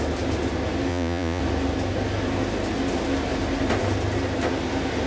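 Kone traction elevator car running between floors: a steady low rumble and hum, with a couple of faint clicks near the end.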